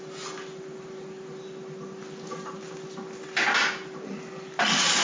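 Hard objects clattering: two sharp clinks about three seconds in, then a louder clatter of about half a second near the end, over a steady low hum.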